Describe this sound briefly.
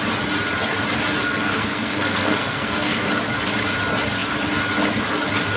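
Soy milk pouring steadily from a cloth filter bag into a foamy tub, over the steady hum of the automatic tofu strainer's electric drive motor.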